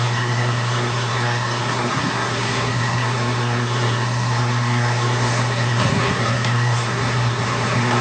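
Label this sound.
drone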